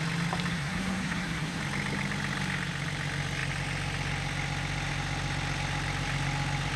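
Off-road vehicle's engine running at low revs. The revs rise slightly just after the start and settle back about two and a half seconds in.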